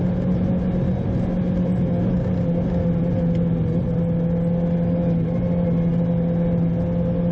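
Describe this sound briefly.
Mitsubishi Pajero Mini kei SUV engine running at a steady cruise, heard from inside the cabin as an even hum, with the rumble of tyres on packed snow.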